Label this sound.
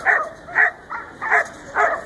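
dog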